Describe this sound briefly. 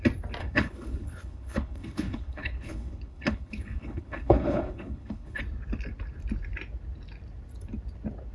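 A person chewing inari sushi close to the microphone: quiet, irregular wet mouth clicks and smacks.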